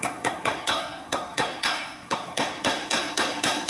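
Hammer repeatedly tapping a hardened steel splined stud extractor, metal on metal, driving it into a drilled-out broken exhaust manifold stud in an LS cylinder head. Quick, even taps about four a second, with a short pause around two seconds in.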